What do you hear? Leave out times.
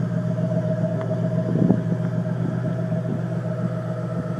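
2006 Ford Mustang GT's turbocharged 4.6-litre V8 idling steadily.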